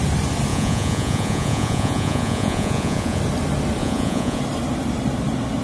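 Excavator engine running steadily.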